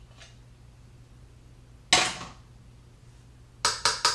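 A metal spoon knocked against a container: one sharp knock about two seconds in, then three quick taps near the end.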